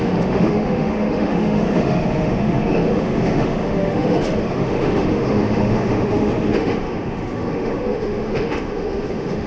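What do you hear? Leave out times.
Kobe Electric Railway electric commuter train running between stations, heard from inside the rear car. It makes a steady rumble of wheels on rail with a low hum, and the odd sharp click as the wheels cross rail joints.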